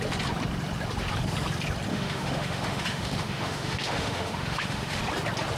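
Steady wash of water and wind on the microphone, with a few light metallic clicks about two and a half to four and a half seconds in as a wrench works the brass fittings on a metal tank.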